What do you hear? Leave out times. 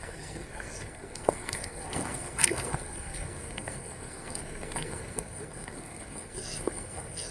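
Shallow stream water running over stones, with a steady faint high-pitched whine and a few small clicks.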